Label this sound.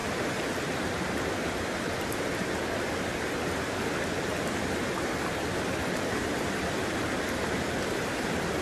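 river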